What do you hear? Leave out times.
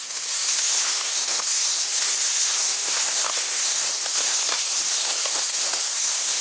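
Dry reeds and tall marsh grass rustling and crackling continuously as they are pushed through on foot close to the microphone, with many small snaps of stems.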